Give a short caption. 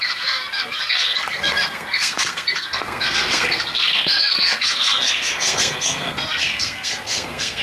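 Many caged finches, zebra finches among them, chattering with dense overlapping short calls, with wings fluttering.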